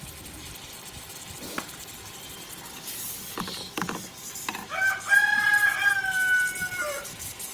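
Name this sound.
rooster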